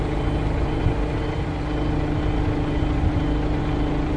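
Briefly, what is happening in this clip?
KIA Bongo3 1.2-ton tow truck's diesel engine running with a steady hum whose tone shifts a few times, while a high-pitched warning beeper repeats rapidly.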